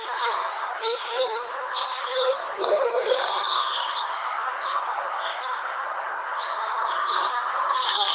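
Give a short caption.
Several birds calling in bushland: short high chirps, down-slurred whistles and short low repeated notes, over a steady background hiss.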